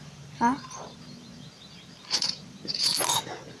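A coin clinking and rattling inside a small clear drinking glass as it is handled, in two short bursts in the second half, the later one with a brief high ring.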